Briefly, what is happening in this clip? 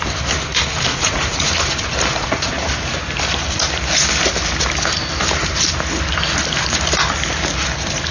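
Two-week-old mastiff puppies nursing on their mother: soft suckling clicks and smacks and the rustle of squirming bodies, scattered irregularly, with a couple of sharper clicks, over a steady low hum.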